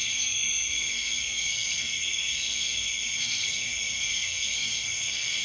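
Steady high-pitched chorus of night insects, unbroken throughout.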